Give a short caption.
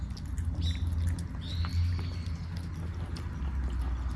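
Cats eating wet food from plates close by: soft clicking of chewing and lapping, with a few short high chirps.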